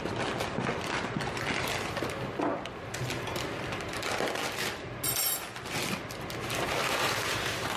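Crinkling packaging and scattered sharp clicks and knocks against an aluminium foil pan. Near the end comes a longer rustle as dry Stove Top chicken-flavor stuffing crumbs are poured from the paper pouch into the pan.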